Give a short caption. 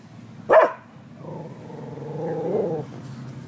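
A dog barking on the other side of a wooden fence.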